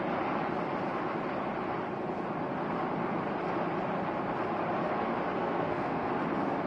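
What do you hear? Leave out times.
Steady rush of water and engine noise from a boat under way, an even wash that holds at one level throughout.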